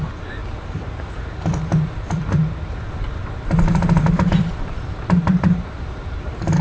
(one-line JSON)
{"title": "Washington St, Newport, RI, USA - Dock Line", "date": "2019-09-01 11:00:00", "description": "Sound from a dock line.\nZoom h6", "latitude": "41.49", "longitude": "-71.32", "timezone": "America/New_York"}